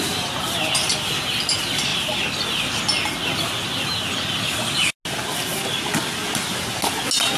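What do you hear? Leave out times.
Hands kneading sticky-rice-flour dough on a metal plate.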